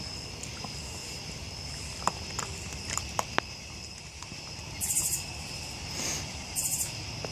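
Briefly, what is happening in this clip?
Crickets and other night insects chirping steadily.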